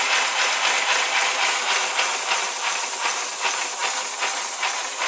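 Live-steam three-cylinder 0-8-4 garden railway locomotive under steam, a steady hiss slowly getting quieter. Its boiler is not holding pressure because the fire can't keep up.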